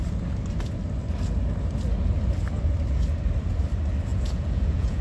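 Rainy street ambience: a steady low rumble of city traffic, with scattered light taps of raindrops on the wet pavement.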